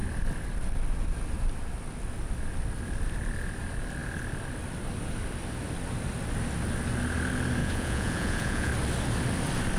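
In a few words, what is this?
frogs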